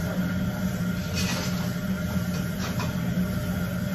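Steady low mechanical hum with a few faint clicks and chewing sounds from someone eating.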